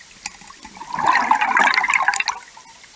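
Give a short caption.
Gas bubbles gurgling underwater from a rebreather diver, in bursts.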